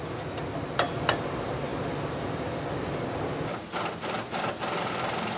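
Car-shop background hum with a few sharp metallic clicks and knocks from tools working on steel suspension parts: two clicks a little over half a second in, then a quick cluster of them about three and a half to four and a half seconds in.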